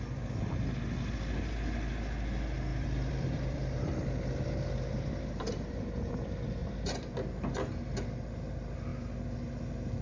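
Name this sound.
excavator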